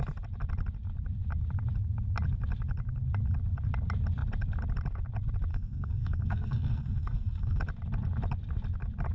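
Car driving on a dirt road, heard from inside the cabin: a steady low rumble of tyres and engine, with frequent short knocks and rattles from the rough surface.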